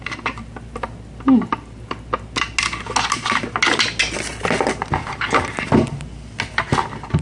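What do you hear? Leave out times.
Handling noise from a plastic nail drill control box.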